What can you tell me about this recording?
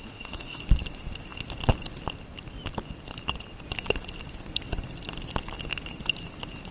Soundscapes > Nature
Moss Movement with Bird Resonance
A recording of the sounds that moss makes inside itself. A distant bird can be heard resonating as well. Recorded using a Metal Marshmellow Pro contact mic and a Zoom F3 field recorder.
ambient, bird, contact-mic, field-recording, forest, moss, nature, plants, sound-design, woods